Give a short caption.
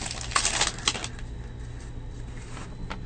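Foil wrapper of a 2020 Bowman Jumbo baseball card pack being torn open and crinkled.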